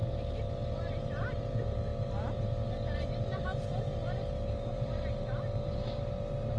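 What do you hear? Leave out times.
Outboard motor driving a small aluminium boat, running steadily at speed.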